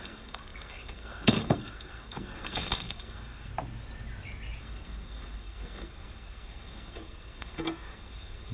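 Knocks and clatter of a landing net and gear in a small metal jon boat as a largemouth bass is netted and laid on a measuring board. Two sharp knocks come about one and a half seconds in, more clatter around three seconds, and another knock near the end.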